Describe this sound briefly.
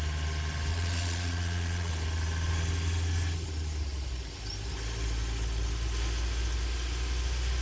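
Engine and tyre noise heard inside the cab of a vehicle driving on a wet road.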